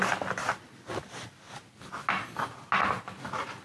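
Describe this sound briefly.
Butternut squash pushed across a mandoline blade.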